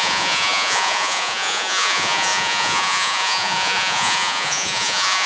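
A basketball dribbled on a hardwood gym floor, thumping about twice a second, over the steady chatter of a large crowd in the bleachers.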